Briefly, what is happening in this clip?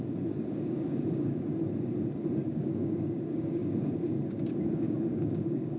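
Steady cabin roar of a Boeing 777-200 in its climb after takeoff: engine and airflow noise, a deep even rumble that does not change, heard inside the cabin.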